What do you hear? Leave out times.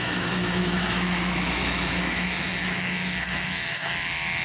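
Cordless electric hair clipper running with a steady buzz as it trims the hair at the back and sides of a head, its tone changing briefly a couple of times.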